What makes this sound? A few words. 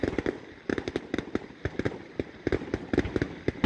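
fireworks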